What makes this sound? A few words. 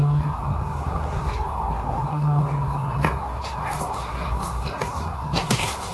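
knife cutting bread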